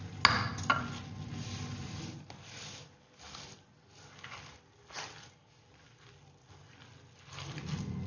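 Hands kneading a moist chopped chicken and lentil kebab mixture in a stainless steel bowl: irregular soft squishing strokes, with two sharp clicks against the bowl about half a second in. A low hum comes in near the end.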